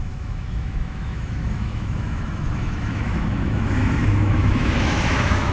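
A road vehicle going by: a rushing noise over a low rumble that grows louder, is loudest about five seconds in, and starts to fade at the end.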